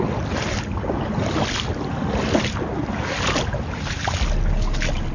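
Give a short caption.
Wind blowing on the microphone.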